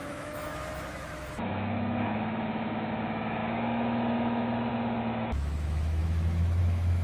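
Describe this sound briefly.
Mercedes-Benz Unimog truck diesel engines running steadily under load, heard in several short clips one after another, each with a different engine hum and noise.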